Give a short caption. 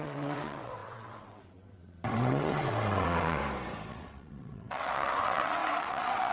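Drift cars' engines revving up and down while their tyres squeal through slides, in several short shots cut together so the sound changes abruptly a few times.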